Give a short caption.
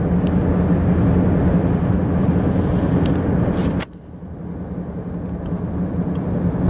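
Car driving on an open road, its engine and tyre noise heard from inside the cabin as a steady rumble with a low hum.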